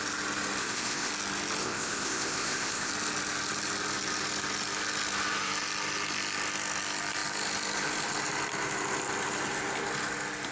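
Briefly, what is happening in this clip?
Märklin H0 model trains running on metal M-track: a steady electric hum with the continuous rolling rattle of coach wheels on the track.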